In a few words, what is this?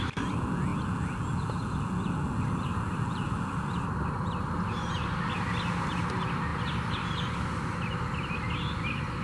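bird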